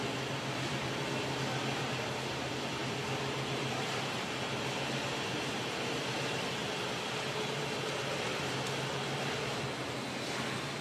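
Fried snack-chip production line running: steady, even machinery noise with a constant low hum.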